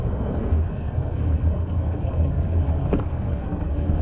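Bicycle riding over packed snow: a steady low rumble of wind and tyre noise on the handlebar camera's microphone, with a few faint clicks.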